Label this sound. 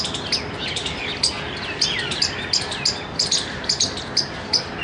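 squirrel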